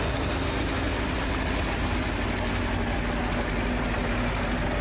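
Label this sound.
vehicle engine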